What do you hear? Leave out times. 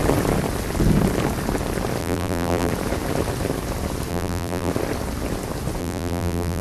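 Heavy rain pouring onto wet stone paving and onto an umbrella held overhead. It makes a steady dense hiss with countless close drops ticking on the umbrella.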